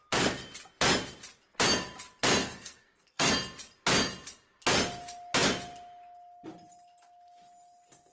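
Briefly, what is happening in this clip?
Gunshots, each answered by the clang of a struck steel target.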